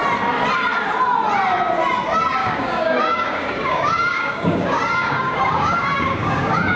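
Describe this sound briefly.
Children in the crowd yelling and calling out over and over in an echoing gym hall.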